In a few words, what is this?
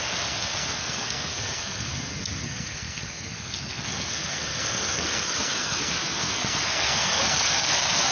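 surf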